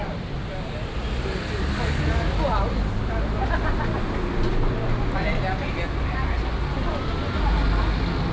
Tonghua St., Da’an Dist., Taipei City - walking in the Street
walking in the Street, Traffic noise, Sound of thunder
Taipei City, Taiwan, 23 July, ~13:00